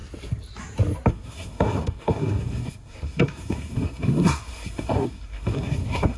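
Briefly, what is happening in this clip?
A long thin wooden rolling pin rolling out dough on a wooden board: repeated rolling strokes with a rough rubbing sound, broken by a few sharp knocks of the pin against the board.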